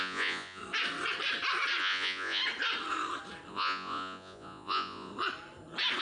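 Two puppies play-fighting, barking in short sharp yaps with growling underneath. The yaps come in a quick run of about three a second, then a few spaced-out ones near the end.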